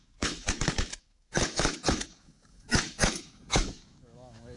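A volley of shotgun blasts from several hunters firing together: about a dozen shots in quick, uneven succession over some three and a half seconds. A short honk follows near the end.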